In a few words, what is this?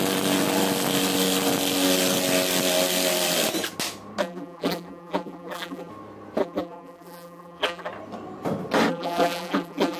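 power drill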